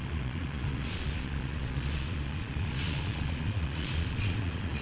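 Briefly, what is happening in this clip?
Steady low background rumble.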